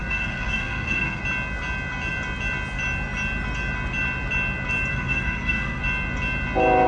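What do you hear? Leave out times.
Union Pacific freight train approaching with a steady low rumble.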